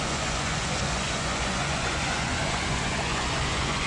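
Steady outdoor city ambience with a low, even hum of traffic, broken by a brief dropout at the very end.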